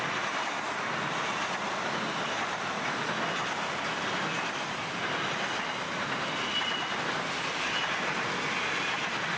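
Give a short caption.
Empty container flat wagons of a long freight train rolling steadily past, their wheels running on the rails with an even, unbroken noise.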